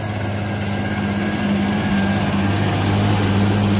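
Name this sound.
tractor engine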